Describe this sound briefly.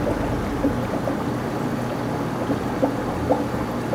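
Aquarium aeration and filter water bubbling and trickling steadily, with small pops scattered throughout.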